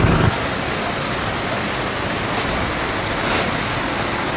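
Heavy rain falling in a steady, even downpour. A low hum cuts off about half a second in, leaving only the rain.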